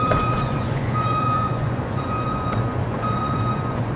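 Vehicle reversing alarm beeping about once a second, four even beeps of about half a second each, over a steady low hum.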